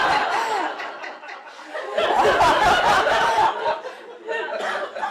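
A room full of people laughing loudly, in two waves: one at the start and a second about two seconds in, dying down into scattered chuckles near the end.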